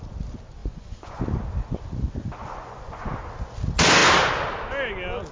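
A single shot from a black-powder muzzleloader about three and a half seconds in: one sharp, loud report that dies away quickly.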